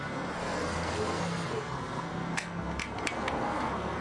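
A steady, loud rumbling noise with a few sharp light metallic clicks and taps about two and a half to three and a half seconds in, as small metal stove parts or tools are handled.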